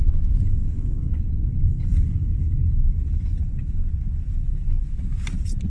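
Steady low rumble of a car driving on a snowy road, heard from inside the cabin. A brief sharp click comes about five seconds in.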